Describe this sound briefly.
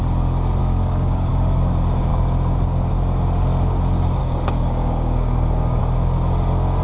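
Polaris Sportsman 500 ATV's single-cylinder four-stroke engine running steadily under way, held at an even cruising pace.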